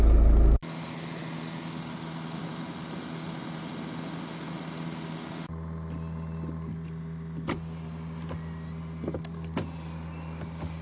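A loud low rumble that cuts off abruptly about half a second in, then a steady low electric motor hum in a 2011 Hyundai Tucson ix cabin, fitting the driver's power seat being moved on its switch, with a few sharp clicks in the second half.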